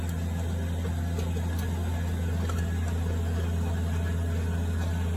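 Skid loader engine running steadily under load, driving an auger attachment that bores a pier hole in dry, sandy soil; a constant low hum throughout.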